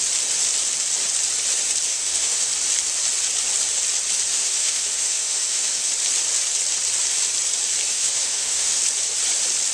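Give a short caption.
Fountain water jets spraying up and falling back into the basin: a steady, rushing hiss of splashing water.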